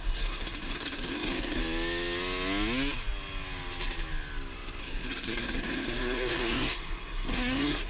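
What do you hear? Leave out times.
Motorcycle engine revving hard again and again: its pitch climbs steeply and drops back about a dozen times.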